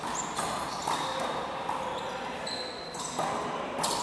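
Rubber handball smacked by hands and slapping off the wall in a one-wall handball rally, a handful of sharp smacks echoing in a large hall, with a brief high squeak near the middle.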